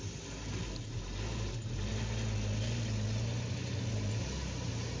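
An engine running steadily at idle, a low hum that grows louder about two seconds in.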